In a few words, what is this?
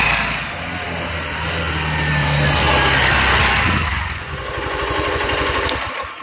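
motorcycle engine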